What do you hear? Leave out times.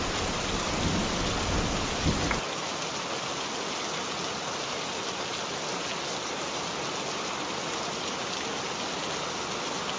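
Heavy rain falling steadily.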